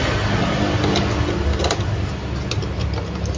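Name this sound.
RC truck parts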